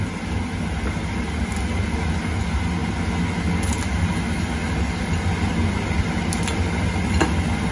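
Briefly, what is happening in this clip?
A stainless steel pot of water boiling hard with tapioca-flour balls (bakso aci) in it: a steady low bubbling rumble. A few faint clicks and small splashes come as more balls are dropped in by hand.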